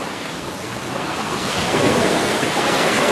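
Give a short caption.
Ocean waves washing in and out.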